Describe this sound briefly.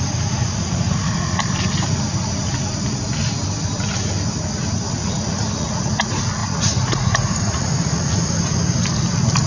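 Steady high-pitched insect buzzing over a low, even rumble, with a few sharp clicks.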